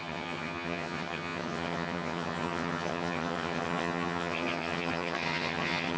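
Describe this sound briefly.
A rushing stream running over rocks: a steady wash of water.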